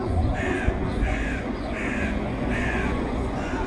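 A bird calling four times in a row, the calls evenly spaced about two-thirds of a second apart, over steady street background.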